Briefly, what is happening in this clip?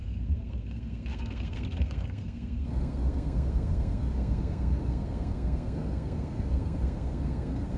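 Camper van cabin noise while driving on a wet, snowy road.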